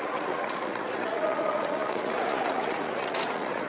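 Steady background crowd chatter, with a few sharp clicks and knocks from drill rifles being handled: one about two seconds in and a quick cluster near the end.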